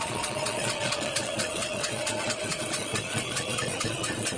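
Large protest crowd: a dense, steady din packed with many sharp claps or clicks, with a long held tone running through most of it.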